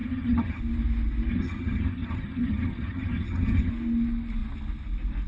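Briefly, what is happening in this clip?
Wind buffeting the microphone aboard a sailboat under way.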